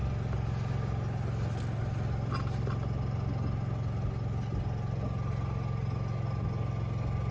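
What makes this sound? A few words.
boat machinery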